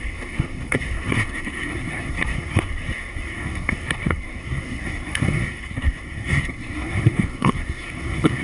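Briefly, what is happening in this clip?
Stand-up paddle strokes in calm sea water.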